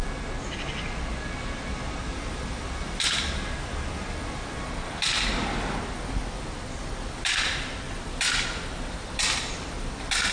Köln, Deutschland - Garten der Religionen / Garden Of Religions
Aus dem Garten sind die Geräusche der umgebenden Straßen zu hören, ein Krankenwagen, Autos. In einem Gebäude am Rand des Gartens arbeiten Handwerker.
From the garden the sounds of the surrounding streets are heard, an ambulance, cars. In a building at the edge of the garden working craftsmen.
21 July, 12:30